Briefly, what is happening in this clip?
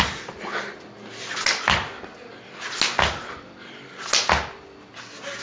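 A person exercising on the floor in quick repeated reps, five in all: each a rushing whoosh that ends in a sharp slap, often a double slap, as the body drops and lands.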